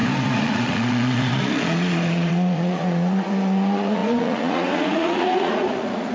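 Lamborghini Aventador V12 engine running at low revs, then accelerating away: about one and a half seconds in, the engine note starts climbing steadily in pitch for about four seconds before levelling off.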